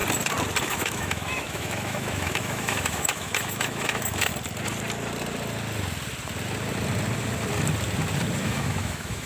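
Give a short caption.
Small motor scooter's engine running unevenly at low speed as it rides through shallow floodwater, with scattered sharp splashing and clicking sounds.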